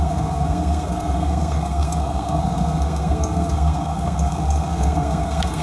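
Steady low hum of boiler-room machinery beside a solid-fuel boiler, with a fainter steady whine over it. A handful of sharp clicks come near the end.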